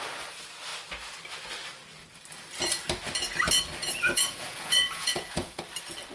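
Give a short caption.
Glass cake stand being wiped with a cloth: rubbing.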